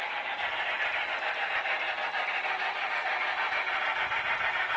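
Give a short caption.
Large-scale model train running on its track: the locomotive's drive and the freight cars' wheels rolling over the rails and through a hand-spiked turnout with a steady clatter.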